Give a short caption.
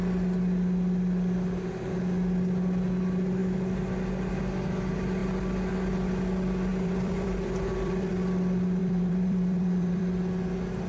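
Boeing 717-200 cabin beside its tail-mounted Rolls-Royce BR715 turbofan at taxi power.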